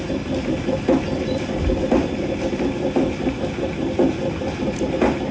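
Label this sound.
cast net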